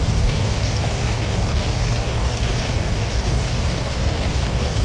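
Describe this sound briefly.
Water running steadily over a stone water feature, a continuous splashing trickle.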